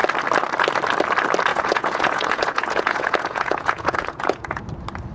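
Crowd applauding, with one pair of hands clapping close by standing out as sharp individual claps. The applause thins and dies away about four and a half seconds in.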